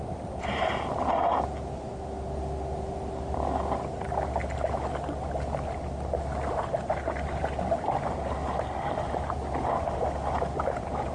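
Water splashing close to a float tube as a hooked fish thrashes at the surface beside it, with many short splashes through the second half. There is a louder burst of noise about one and a half seconds in.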